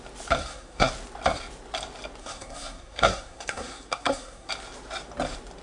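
Two silicone spatulas stirring and tossing dried anchovies in a sticky gochujang glaze in a nonstick pan. The spatulas make irregular soft clicks and scrapes against the pan, a few a second.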